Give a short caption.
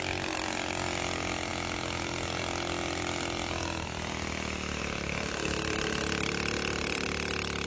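Motorcycle engine running steadily under a passenger riding pillion, with wind and road noise.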